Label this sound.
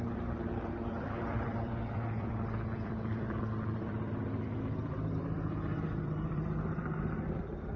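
truck engine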